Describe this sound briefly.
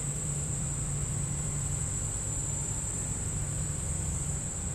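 Outdoor ambience: a steady high-pitched insect drone over a low rumble.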